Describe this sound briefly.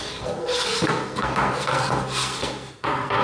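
Hands pressing and pushing raw pizza dough out across an oiled pizza pan: a string of irregular soft rubbing and pressing strokes.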